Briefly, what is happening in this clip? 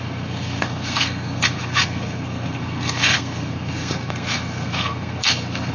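A spade digging into soil: irregular scraping and crunching strokes as the blade is pushed into the earth and levered around a hogweed root.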